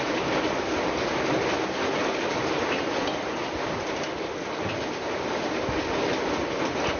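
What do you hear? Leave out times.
Steady rain falling on the hut's roof and splashing into puddles and a rain-filled wheelbarrow: a loud, even hiss that doesn't let up.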